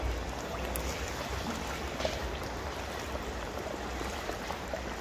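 Hot cooking oil sizzling steadily in a giant plov kazan as large chunks of meat are dropped in to fry, with a few small pops.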